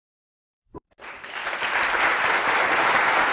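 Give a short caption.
Applause, many hands clapping.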